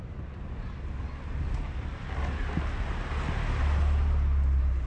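Wind buffeting the microphone at skating speed, growing stronger about three and a half seconds in, over the rushing hiss of inline skate wheels rolling on asphalt.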